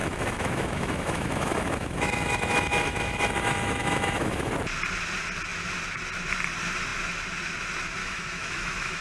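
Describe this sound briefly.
Wind rushing over a motorcycle helmet camera at road speed.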